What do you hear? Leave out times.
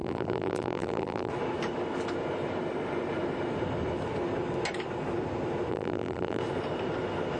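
Fuchs armoured vehicle's diesel engine running steadily, with a few short sharp clicks from handling the vehicle's rear equipment.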